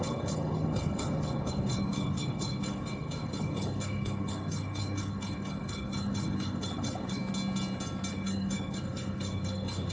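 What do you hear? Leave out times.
GE diesel locomotives approaching under power, with a steady low engine drone.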